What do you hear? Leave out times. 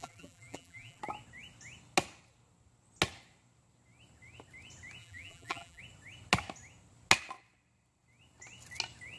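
Snow & Nealley Penobscot Bay kindling axe splitting kindling on a wooden chopping block.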